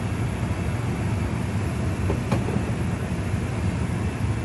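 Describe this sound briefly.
Pot of soup broth at a rolling boil, bubbling steadily.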